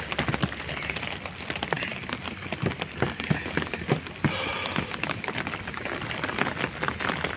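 Heavy rain falling and hitting surfaces, a dense, steady stream of small drop ticks.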